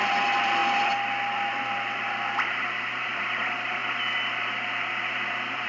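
Shortwave receiver audio: steady band hiss from the speaker with a whistling carrier tone. About two and a half seconds in there is a click, and the whistle jumps to a higher, fainter pitch as the receiver is retuned or switched.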